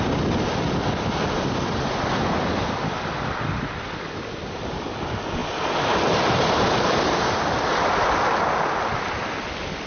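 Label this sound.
ocean waves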